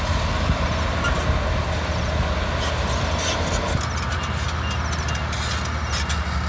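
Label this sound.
construction machinery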